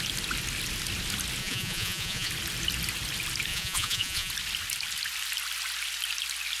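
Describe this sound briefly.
Steady rain with fine pattering drops, and a roll of distant thunder.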